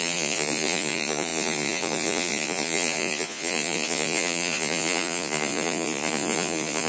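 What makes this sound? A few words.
freight train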